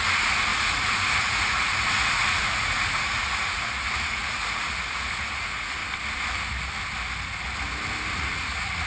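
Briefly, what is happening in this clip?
Motorcycle on the move: steady wind rush over the camera microphone mixed with the low drone of a Honda Transalp's V-twin engine and tyre noise on a gravel track.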